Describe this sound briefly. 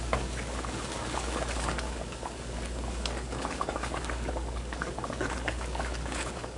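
Thick pepper stew simmering in a metal pot while a wooden spoon stirs it: scattered small pops of bubbling sauce and spoon clicks against the pot, over a steady low hum.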